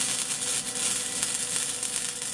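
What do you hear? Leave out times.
Steady electrical hum.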